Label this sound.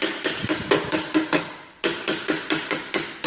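cooling fan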